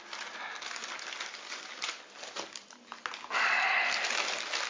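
Scissors cutting through a plastic courier mailer bag, its film crackling as it is cut and handled, with a louder run of crinkling from about three seconds in.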